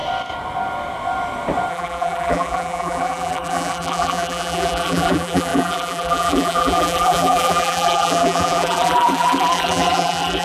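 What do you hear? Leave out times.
Nishitetsu 3000 series five-car electric train pulling away and accelerating past: an electric motor whine rising in pitch and wheel clatter over rail joints that quickens. It is loudest as the cars pass.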